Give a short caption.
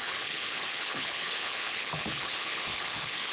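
Mince and bacon sizzling in a non-stick frying pan, a steady hiss, with a few soft knocks and scrapes of a wooden spatula stirring it.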